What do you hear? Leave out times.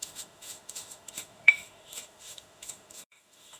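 Stone pestle scraping and knocking in a wet stone mortar (Indonesian cobek and ulekan).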